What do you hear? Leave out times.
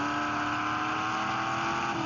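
Lifted 4x4 mud trucks' engines revving hard and held at high revs as they churn through a mud pit.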